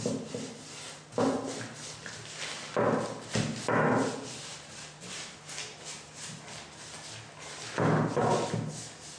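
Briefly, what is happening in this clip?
Wooden knocks and thuds, about seven of them spaced irregularly, as bentwood chair rings are handled and set against each other and the worktable while varnish is brushed on. Between them, faint rubbing of the brush, over a low steady hum.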